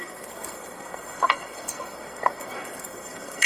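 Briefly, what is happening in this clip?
Plates and utensils clinking and knocking on a countertop as food is plated: a few scattered clinks.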